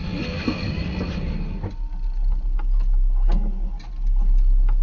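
A steady high whine over busy noise, which cuts off about two seconds in. After that, wind rumbles heavily on the microphone, with scattered sharp clicks.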